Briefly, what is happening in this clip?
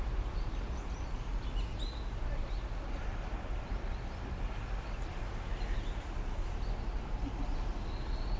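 Steady outdoor background noise with a deep low rumble, and a few brief, faint high bird chirps.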